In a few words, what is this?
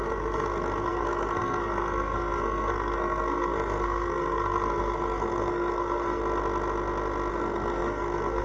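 espresso machine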